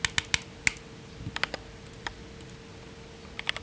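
Typing on a Glorious GMMK Pro mechanical keyboard with its stock, unlubed Glorious Panda tactile switches. A quick run of keystrokes comes first, then a few scattered presses, then another burst near the end.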